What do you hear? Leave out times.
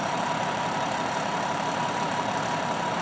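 Fire engine idling steadily at the scene, with a steady whine running through the engine noise.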